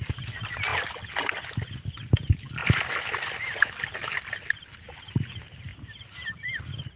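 Water splashing and streaming off a duari net fish trap as it is hauled out of a river, in bursts about a second in and again around three seconds in, with scattered knocks.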